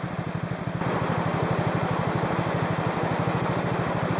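Small single-cylinder engine of a Honda C90 motorcycle idling with an even, rapid putter, a little louder from about a second in, over a steady hiss.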